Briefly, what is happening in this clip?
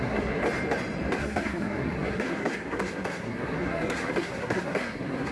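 Freight wagons (tank cars) rolling past at close range, the wheels clicking over the rail joints in a steady run.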